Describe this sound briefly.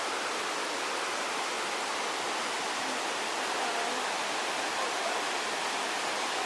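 River water rushing over rocks in small rapids: a steady, even rush that does not let up.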